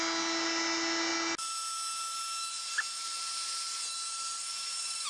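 Electric heat gun shrinking heat-shrink tubing, its fan motor running with a steady whine. About a second and a half in the whine jumps abruptly to a much higher pitch, and near the end it slides down in pitch as the gun is switched off and winds down.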